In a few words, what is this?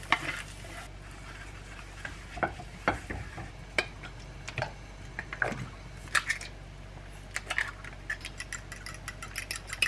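frying food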